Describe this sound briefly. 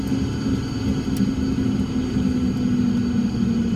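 Cessna 340's twin piston engines and propellers heard from inside the cockpit during the landing rollout.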